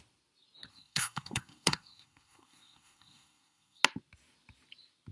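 Scattered clicks and taps of hands handling the recording device, with louder knocks about a second in, just before two seconds and about four seconds in.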